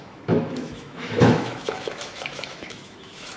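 Wet cake batter being stirred with a black plastic utensil in a glass mixing bowl: a soft wet churning with small ticks of the utensil against the glass, and two louder knocks about a second apart early on.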